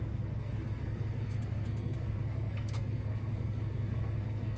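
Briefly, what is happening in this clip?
Truck engine idling steadily, a constant low hum heard inside the cab.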